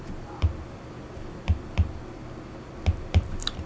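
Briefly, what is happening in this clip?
Stylus tapping and clicking on a tablet's glass screen during handwriting.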